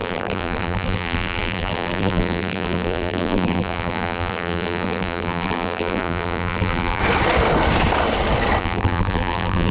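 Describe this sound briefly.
Mountain bike riding over rocky dirt singletrack: tyres crunching on dirt and stones and the bike rattling with frequent clicks, under steady wind rumble on the camera microphone.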